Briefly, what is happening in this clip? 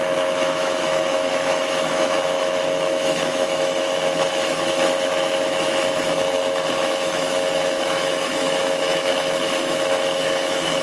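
AC TIG welding arc on aluminum from a Miller Dynasty inverter welder: a steady, unbroken buzz with a hiss, as one continuous bead is laid.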